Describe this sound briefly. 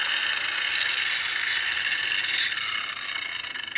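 Drill Master 4-inch angle grinder's spinning disc grinding the steel bevel of a Schrade hatchet.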